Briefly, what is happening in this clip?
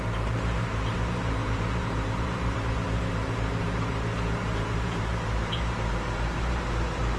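Engine of a hydraulic boat-transport trailer running steadily under the load of a sailboat.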